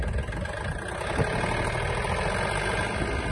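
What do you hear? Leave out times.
Kubota L1-185 mini tractor's diesel engine pulling steadily in top (fourth) gear as the tractor drives off and gains speed.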